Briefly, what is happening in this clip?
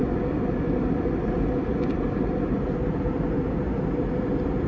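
Steady, even drone inside an Airbus A320's passenger cabin in flight: engine and airflow noise heard from a window seat, deep and unbroken, with a few faint ticks.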